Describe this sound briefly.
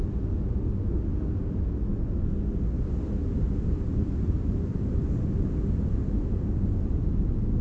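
Deep, steady rumble of an ocean wave, almost all low end with little hiss above it.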